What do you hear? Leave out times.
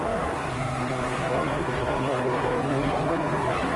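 Tractor engine and PTO-driven Claas Jaguar 40 trailed forage harvester running together while picking up a grass swath: a steady mechanical drone.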